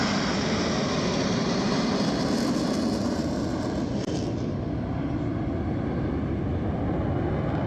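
Jet roar from a formation of eight T-50B jets, each with a single turbofan engine, flying past. A loud, steady rumble whose hissing top end dies away about halfway through as the formation moves off.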